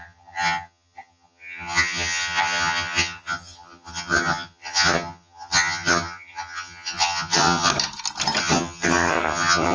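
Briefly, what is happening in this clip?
Needle-nose pliers and gloved hands working plastic wire-harness clips off a headlight's metal projector bracket and heat sinks: irregular clicks, clinks and rattles of metal and plastic parts.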